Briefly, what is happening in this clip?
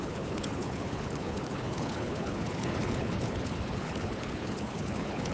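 A steady rushing noise with a low rumble and no clear tones, from an ambient meditation soundscape.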